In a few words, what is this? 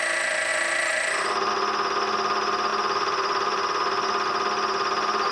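drone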